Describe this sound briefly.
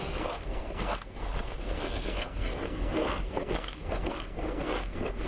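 Loud, dense crunching and crackling of dry black sesame seeds being chewed by mouthfuls, with a spoon scooping through the tray of seeds.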